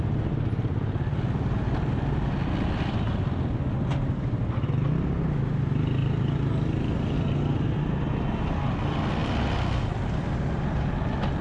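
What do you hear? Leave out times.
Motorcycle engine running steadily at low speed in city traffic, with the engines of surrounding cars and motorbikes mixed in.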